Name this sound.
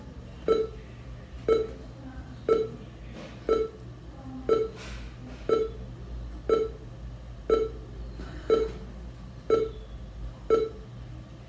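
computer beep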